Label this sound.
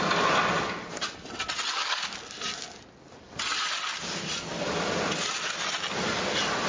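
gravel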